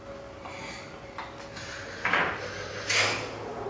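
Balloon-powered toy car released: air rushing out of the balloon's nozzle drives it along the table, heard as two short noisy bursts a little after two and three seconds in.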